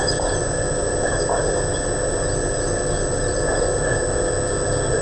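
Steady background hum and hiss of the room and recording, with a faint high steady tone and no distinct events.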